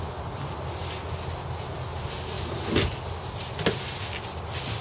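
Two short knocks about a second apart, around three seconds in, as a boat helm seat is handled on its pedestal, with a few fainter ticks, over a steady low rumble.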